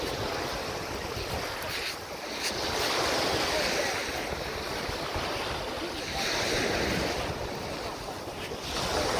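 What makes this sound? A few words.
ocean waves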